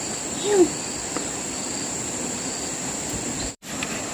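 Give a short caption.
Steady high-pitched drone of an insect chorus, crickets or cicadas, throughout.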